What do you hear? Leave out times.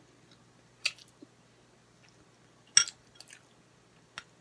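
Close-up chewing of chicken with the mouth closed: a few scattered wet mouth clicks and smacks.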